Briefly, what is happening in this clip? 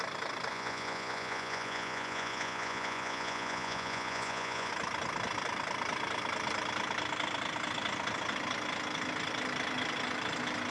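DAF XF105 460 tractor unit's 12.9-litre six-cylinder diesel idling steadily.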